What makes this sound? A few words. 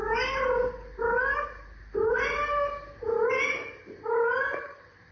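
cat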